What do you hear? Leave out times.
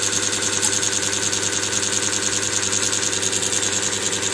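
Steady machine hum with a constant high hiss over it, unchanging throughout.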